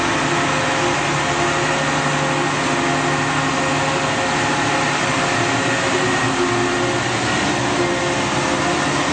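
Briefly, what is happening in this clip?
Volvo A25G water truck running steadily while spraying water from the rear of its tank: a constant machine drone with the hiss of the spray over it.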